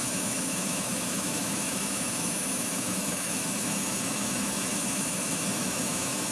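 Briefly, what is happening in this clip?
Steady hiss of a Badger airbrush spraying 2K clear coat at about 30 to 35 psi, laying down the first tack coat, over a steady hum from the spray booth.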